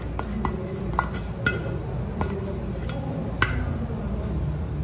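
Light clinks and taps as a small metal bowl knocks against the rim of a plastic food processor bowl while orange zest is scraped out of it. About half a dozen sharp ticks, the clearest about three and a half seconds in.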